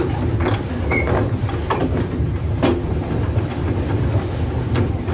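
Swan pedal boat's pedal drive running: a steady low rumble with irregular clicks and knocks from the mechanism and hull.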